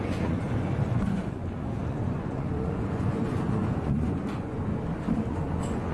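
Babbacombe Cliff Railway funicular car running along its rails, heard from inside the cabin: a steady rumble with a few faint clicks near the end.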